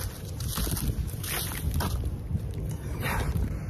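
Split firewood chunks tossed from a pickup bed, knocking and clattering onto a wood pile several times, over low wind rumble on the microphone.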